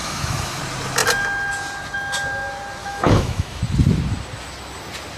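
Perodua Bezza's 1.0-litre engine idling low, then stopping with a click about a second in. A steady beep follows for about two seconds. A car door shuts with a loud thump about three seconds in.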